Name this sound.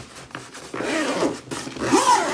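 zipper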